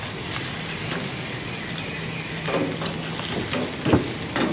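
Chicken drumsticks sizzling on a hot grill, a steady spitting hiss. A few short clicks in the second half come from metal tongs on the grate as the pieces are moved.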